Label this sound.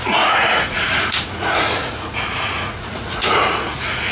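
breathing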